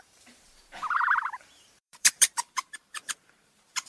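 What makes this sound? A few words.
jaguar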